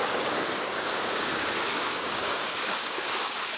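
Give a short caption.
Sea water rushing and splashing along the hull of a sailing yacht under way, with wind buffeting the microphone.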